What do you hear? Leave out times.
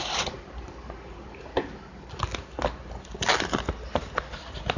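A heavily taped manila envelope being torn open by hand: packing tape and paper ripping and crinkling, with scattered crackles.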